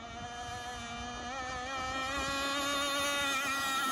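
Gas-powered two-stroke engine of an Enforcer Stingray RC hydroplane running flat out, a steady high buzz that grows louder as the boat comes closer.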